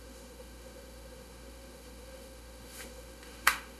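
A tarot card snapped down onto the spread: one sharp click near the end, with a fainter tap about a second before it, over a steady low hum.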